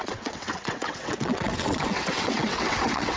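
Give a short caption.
Horse cantering through shallow creek water, its hooves striking and splashing with each stride.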